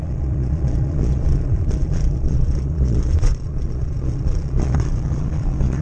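Inside a small car's cabin while driving: a steady engine drone and road rumble, with a few light knocks along the way.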